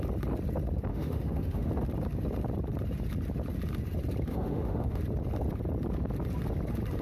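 Wind buffeting the phone's microphone on the move: a steady, loud low rumble with no clear tone.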